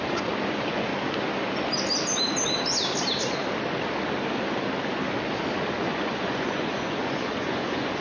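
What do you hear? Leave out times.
Steady rush of shallow river water flowing over rocks.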